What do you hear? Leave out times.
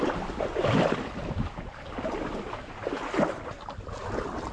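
Water rushing and splashing around a small boat under way, with wind buffeting the microphone.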